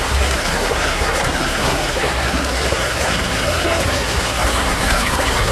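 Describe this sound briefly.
Water trickling and splashing in a small, partially frozen stream.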